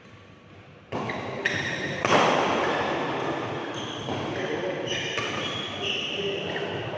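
Badminton rally: rackets striking a shuttlecock with sharp cracks, the hardest hit about two seconds in, ringing in the hall, with shoes squeaking on the court floor.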